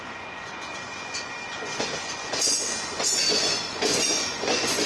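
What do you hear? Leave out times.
Covered hopper cars of a freight train rolling past close by. Their wheels clack over the rail joints in clusters of rapid clicks, with quieter stretches of steady rolling rumble in between.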